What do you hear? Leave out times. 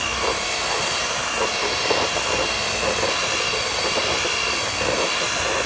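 Electric stand mixer running steadily with a thin whine, its beater churning glaze in a glass bowl.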